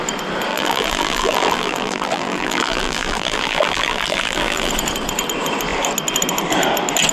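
Water splashing as a hooked small trout is played and reeled in on a spinning rod, with quick clicks from the reel. The splashing and clicking grow busier from about two and a half seconds in.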